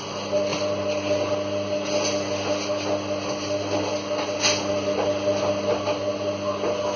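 Induction hob humming steadily as it heats a frying pan of oil, with a short sharp click nearly four and a half seconds in.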